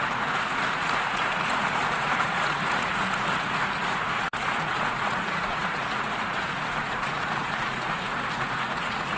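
Steady noise of a large assembly hall while a vote is taken, an even hiss-like background with no clear single sound in it, cut off for an instant about halfway through.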